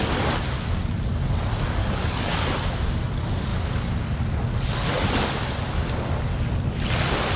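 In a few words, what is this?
waves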